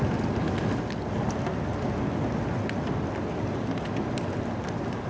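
Steady rain falling, with scattered sharp ticks of drops.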